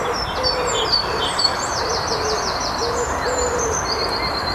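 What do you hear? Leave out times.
Outdoor birdsong: high, quick chirps from small birds repeat throughout over steady background noise.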